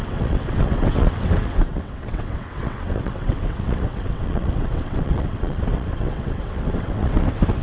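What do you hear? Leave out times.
Wind buffeting the microphone over a Cagiva Navigator's V-twin engine running at road speed.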